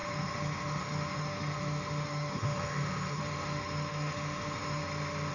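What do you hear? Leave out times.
EMCO F1 CNC milling machine's spindle running with a steady whine while a small end mill face-mills the top of a metal block.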